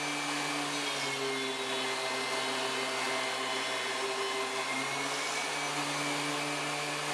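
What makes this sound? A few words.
thickness planer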